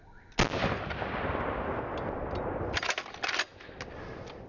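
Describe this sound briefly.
A single pump-action shotgun shot with a long rolling echo.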